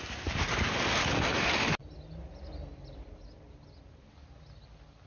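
Maize leaves rustling and scraping against the phone and its microphone as it is carried through the corn. This stops abruptly about one and a half seconds in. What follows is a quiet field ambience with faint, repeated high chirps.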